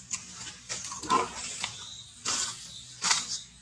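Close, small sounds of macaques nursing and feeding: irregular short clicks and rustles, the loudest a little over a second in.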